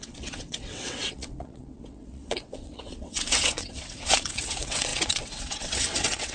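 Someone eating a fast-food burger close to the microphone: crinkling of its wrapping, then bites and chewing, heard as a scatter of short crackles.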